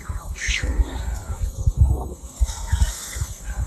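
A bird calling a few times in the bush, over irregular soft low thumps and rustles close by, the loudest about two seconds in.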